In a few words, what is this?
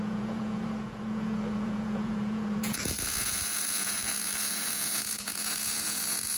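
welder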